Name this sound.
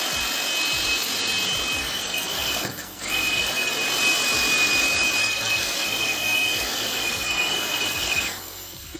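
air blower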